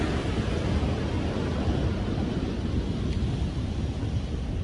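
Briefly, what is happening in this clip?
Steady rushing noise of the Ouzoud waterfalls.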